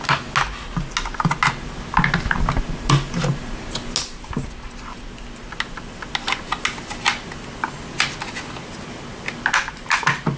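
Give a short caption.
Hard plastic toy ears being pushed and snapped into the sides of a hollow plastic toy head: irregular light clicks and taps of plastic on plastic.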